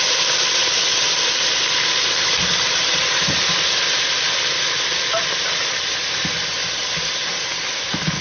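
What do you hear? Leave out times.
Canned tuna and its oil sizzling as they hit hot oil with sautéing onions and garlic in a metal pot.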